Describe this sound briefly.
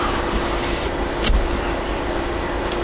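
A bagged jersey and its cardboard box being handled.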